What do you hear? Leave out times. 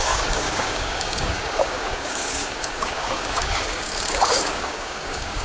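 Steady wash of river water over a shallow gravel bank, with low rumbling and a few faint clicks scattered through it.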